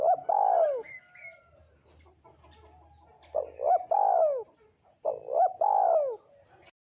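Male spotted dove (tekukur) giving its rival-challenging call, three coo phrases, each a couple of short coos followed by a longer arching coo. The sound cuts off abruptly near the end.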